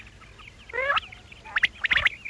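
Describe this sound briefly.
Quail calling over and over.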